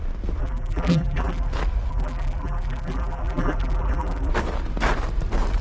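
Footsteps on icy, snow-covered ground, with one sharp thud about half a second in.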